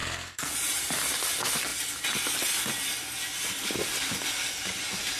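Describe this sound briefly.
Ford 1710 tractor's three-cylinder diesel engine cranked over by the starter on a cold morning.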